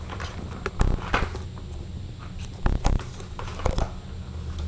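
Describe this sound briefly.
A cat batting at a Catit Senses plastic ball-track toy.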